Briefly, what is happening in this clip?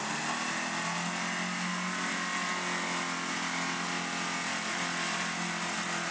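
4x4 pickup truck's engine held at high revs.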